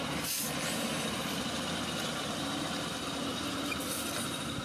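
Car tyre rolling onto a soft toy sandwich and squashing it flat: a quick falling squeak and a short hiss right at the start, then the car's engine running steadily as the tyre rests on it.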